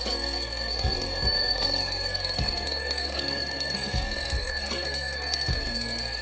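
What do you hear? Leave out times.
Restored red twin-bell mechanical alarm clock going off, its bells ringing loudly and without a break.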